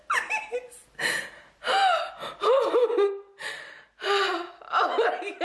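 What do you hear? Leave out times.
A woman laughing hard in repeated bursts, catching her breath with gasps in between.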